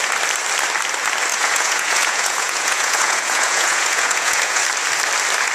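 Audience applauding steadily, many hands clapping at the end of a choral piece.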